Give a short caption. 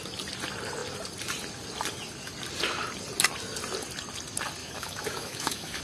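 Hands digging in thick, wet pond mud: faint, irregular squelches and sharp wet clicks.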